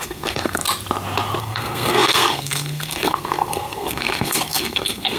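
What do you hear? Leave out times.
Close-miked chewing and crunching of Dorito-chip vegan nachos: irregular crisp crunches and mouth sounds.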